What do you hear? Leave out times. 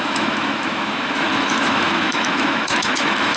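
Typing on a computer keyboard.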